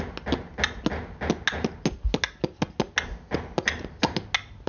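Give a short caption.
A young boy beatboxing.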